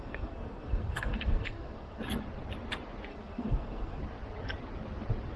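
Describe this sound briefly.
Light metallic clicks of a lever-action rifle being loaded, cartridges pushed into the loading gate by hand.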